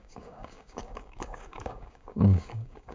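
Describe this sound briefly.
Close-up mouth sounds of a man biting into and chewing a falafel waffle topped with lamb and cheese: soft wet clicks and crunches.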